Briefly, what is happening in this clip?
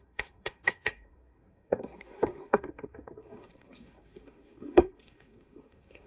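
A metal spoon clinks and scrapes in a glass bowl of ice cream.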